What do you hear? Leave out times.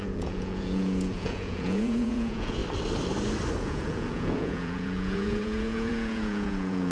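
BMW E36 engine driven hard in drift practice.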